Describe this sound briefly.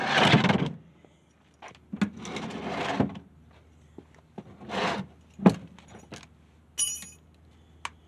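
Metal tools clinking and knocking as they are handled, with a few short rushing bursts.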